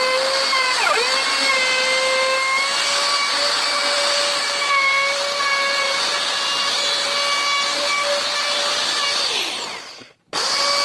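Handheld plunge router running at full speed with a steady high whine. Its pitch dips briefly about half a second in as the bit bites into the wood. It winds down near the end, then cuts back in already running.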